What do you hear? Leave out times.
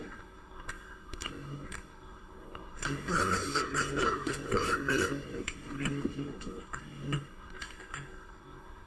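Close-up chewing and crunching of a fried chicken leg, with wet mouth sounds and small clicks, and a few loud breathy rushes of air now and then.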